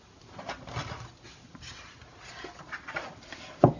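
Oracle card decks being handled and moved on a wooden tabletop: soft rustles and light taps, with one sharper tap near the end.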